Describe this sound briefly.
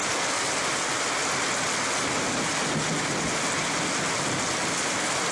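Torrential downpour of heavy rain, a loud steady hiss of rain pouring onto the ground and hard surfaces.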